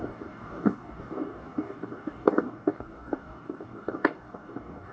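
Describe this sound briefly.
Pocket fetal Doppler's speaker giving a steady muffled whooshing in which a faint fetal heartbeat of about 130 beats a minute can only just be heard, broken by scattered sharp clicks from the probe on the belly.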